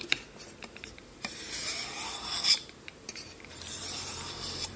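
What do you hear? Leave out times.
Stainless-steel kitchen knife blade drawn repeatedly along a honing steel, a series of quiet rasping strokes. The edge has already been given a pass on the steel, so not much is heard.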